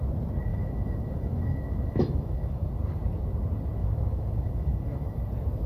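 A steady low rumble with one sharp knock about one and a half seconds in.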